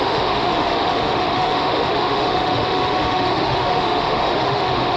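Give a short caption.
Steady engine drone and air rush heard from inside a glider's cockpit under aerotow: the light tow plane's engine ahead, mixed with airflow over the canopy, holding even throughout.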